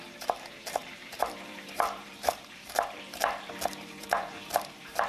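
Kitchen knife chopping fresh cilantro on a cutting board: a steady rhythm of sharp knocks as the blade strikes the board, about two a second.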